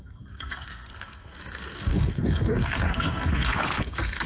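Wind buffeting the microphone aboard a moving boat, with water rushing past. The gusts grow louder about two seconds in.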